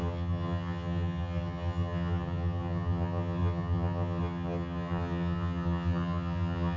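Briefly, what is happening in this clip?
Suzuki Gixxer's single-cylinder engine running steadily at low speed, heard from the rider's seat while riding a dirt track.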